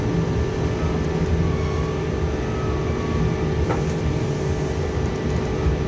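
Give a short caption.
Cabin of a Trolza-5265.00 Megapolis trolleybus on the move: a steady low rumble from the ride, with a hum and a thinner whine from the electric drive that shift slightly in pitch as the speed changes.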